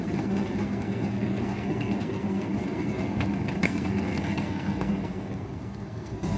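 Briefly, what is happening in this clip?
Steady low hum of machinery running in a metal fabrication shop, with a few light footsteps on the concrete floor.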